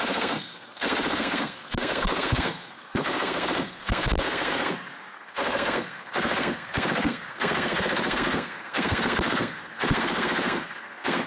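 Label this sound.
machine gun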